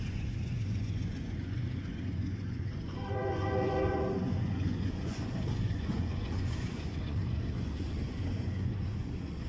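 Diesel-electric freight locomotives rumbling steadily as they pass close by. A train horn gives one short blast of about a second and a half, a little over three seconds in. Near the end the locomotives give way to freight cars rolling past.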